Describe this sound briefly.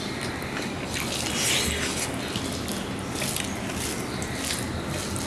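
A person chewing a soft mouthful of rice and okra in mustard sauce, with wet mouth clicks and smacks, while fingers squish and mix rice on a steel plate.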